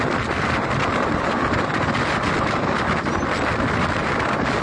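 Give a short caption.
Steady wind and road noise from a vehicle travelling at speed on a highway, with wind rushing over the microphone.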